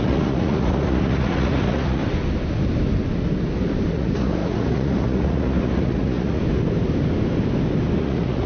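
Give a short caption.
Ocean surf breaking and washing up a sandy beach: a continuous low rumble of waves.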